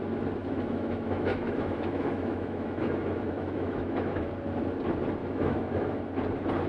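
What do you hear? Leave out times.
Caterpillar 318C excavator heard from inside its cab: the diesel engine running steadily under work, with scattered knocks and rattles from the cab and boom as the machine digs and swings.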